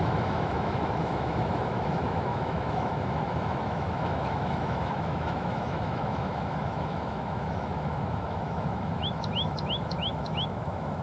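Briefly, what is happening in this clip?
Distant freight train of BCNA wagons behind a WAG9 electric locomotive, a steady rolling rumble that slowly fades as the train draws away.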